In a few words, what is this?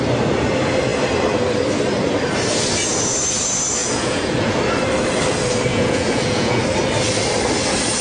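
freight train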